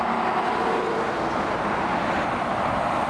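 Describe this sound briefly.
Steady motorway traffic noise: the tyre roar and engines of lorries, vans and cars passing in a continuous stream.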